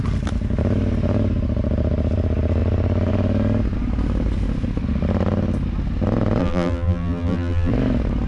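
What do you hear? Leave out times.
Adventure motorcycle engine running at low trail speed.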